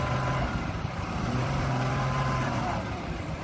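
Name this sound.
diesel engine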